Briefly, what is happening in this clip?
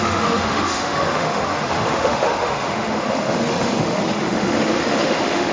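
DB Cargo Class 66 diesel freight locomotive passing at speed.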